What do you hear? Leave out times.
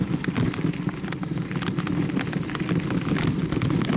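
Rumbling, crackling handling noise from a handheld camera carried while walking.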